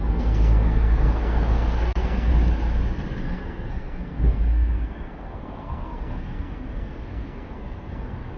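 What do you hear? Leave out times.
Road traffic passing.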